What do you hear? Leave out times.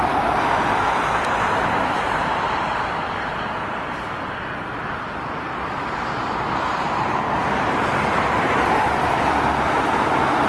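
Airbus A320-214's twin CFM56 turbofan engines at taxi power.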